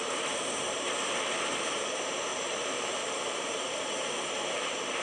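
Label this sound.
gas torch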